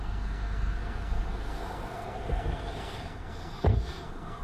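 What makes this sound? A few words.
car door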